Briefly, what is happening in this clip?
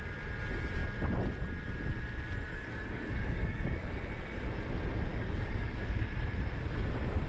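Wind buffeting the microphone of a handlebar-mounted camera on a moving bicycle.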